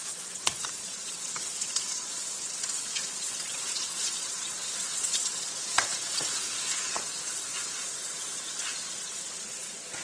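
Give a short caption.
Yeast-dough ring doughnuts deep-frying in oil over medium heat: a steady, fairly faint sizzle. A few sharp clicks come as a wooden stick turns them in the pan.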